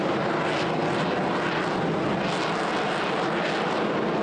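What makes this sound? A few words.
jet engine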